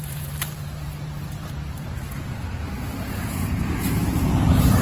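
A passing motor vehicle: a low rumble that builds over a couple of seconds to its loudest near the end.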